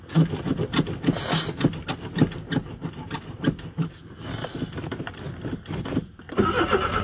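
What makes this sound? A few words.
car starter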